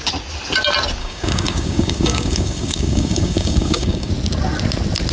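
A brief clatter of rosehips being handled in a metal pot about a second in, then a wood fire burning with a low rumble and scattered crackles, several sharp pops coming close together near the end.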